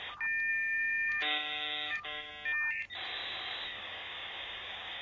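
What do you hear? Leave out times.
Dial-up modem handshake. It opens with short bursts of many stacked tones and a steady two-note tone, broken by harsh hiss.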